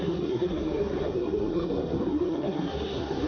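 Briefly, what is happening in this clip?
Single-engine propeller airplane's engine running steadily close by, a continuous low drone.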